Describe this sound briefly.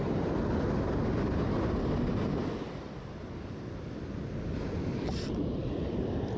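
Small ocean surf breaking and washing up a sandy beach, swelling and easing wave by wave, with wind buffeting the microphone.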